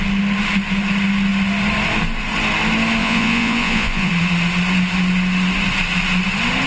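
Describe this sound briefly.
Race car engine heard onboard, running hard under load, its note stepping up and down a few times through the corners, with steady road and wind noise.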